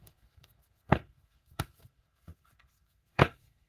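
Oracle cards being handled on a wooden table: five sharp, irregularly spaced knocks, the loudest at the start and about three and a half seconds in.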